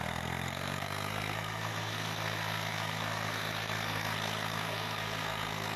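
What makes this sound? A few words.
tractor engine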